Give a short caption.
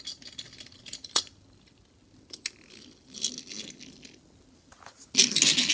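Toy cars being pushed and scraped along a windowsill: scattered scrapes, clicks and light knocks.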